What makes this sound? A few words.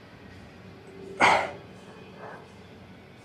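breathing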